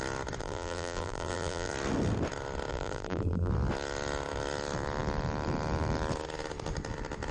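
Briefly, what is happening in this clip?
Small two-stroke motorized-bicycle engine running while under way.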